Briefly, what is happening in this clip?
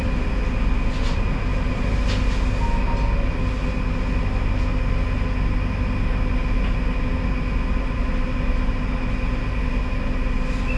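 Siemens Combino tram running along its rails, heard from the driver's cab.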